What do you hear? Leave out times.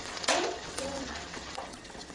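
Sliced chicken and mushrooms sizzling in a frying pan.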